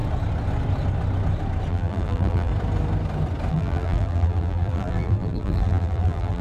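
Tractor engine running steadily, heard from inside the cab while the front loader works.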